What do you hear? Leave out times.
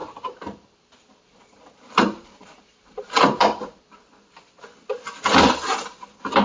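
Irregular clicks, knocks and light scraping of car parts being handled and fitted back together, as loose clip nuts are lined up with their holes so a cover can be closed.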